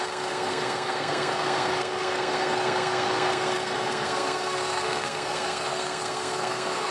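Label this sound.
vacuum cleaner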